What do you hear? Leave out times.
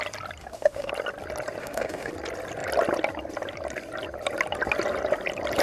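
Underwater water noise.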